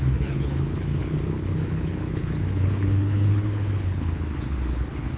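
A car engine running with a low, steady hum that shifts slowly in pitch.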